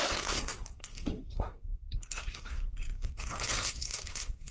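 Card packs and cards being handled: intermittent rustling and crinkling of pack wrappers, with a soft knock about a second in.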